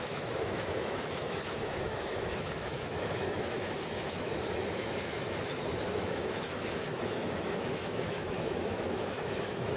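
Freight train's loaded wagons rolling past close by, a steady loud rumble of wheels on rails with repeated wheel clicks over the rail joints.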